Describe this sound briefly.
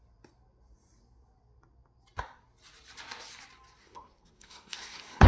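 Paper and cardboard being handled: a paper invoice and the keyboard's cardboard box rustling and crinkling in the hands.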